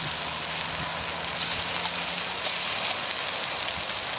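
Campfire embers hissing steadily as water is poured over them to put the fire out.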